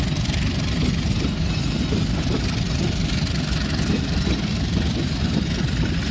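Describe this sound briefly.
Diesel-electric locomotive engine running steadily with a deep, even throb.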